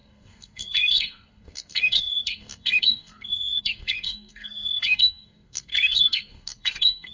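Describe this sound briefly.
A caged prenjak kepala merah (red-headed prenjak) calling loudly and incessantly.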